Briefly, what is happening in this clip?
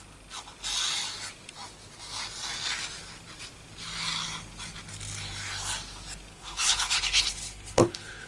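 Sheets of cardstock being handled by hand.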